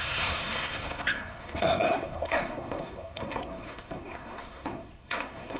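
A glass of water is poured into a hot pan of frying masala and soya chunks, and the sizzle fades out over the first second or so. Then a wooden spatula stirs the watery curry, knocking and scraping against the pan several times.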